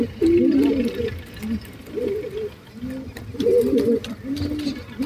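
Grey francolins giving soft, low call notes while foraging: a run of short arched notes, about one or two a second, with a few faint clicks.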